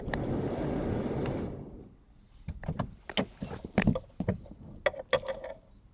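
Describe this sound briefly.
An Opel Vectra A's ignition key is turned on: sharp clicks.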